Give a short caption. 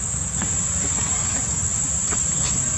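Steady, high-pitched chorus of insects, with a low rumble underneath and a few faint clicks.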